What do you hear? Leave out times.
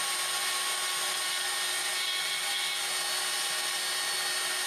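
Proxxon mains-powered rotary drill running at high speed, about 20,000 rpm, in a pantograph engraver, its small cutter milling nickel silver sheet. A steady high whine with an even cutting hiss, holding level throughout.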